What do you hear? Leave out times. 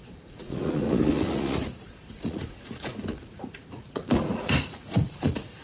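A large cardboard shipping box being opened at one end by hand.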